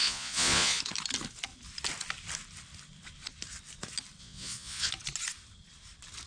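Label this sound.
crinkling material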